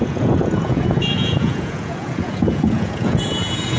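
Steady street traffic noise mixed with crowd murmur, with a vehicle horn tooting briefly a little over a second in and again, longer, near the end.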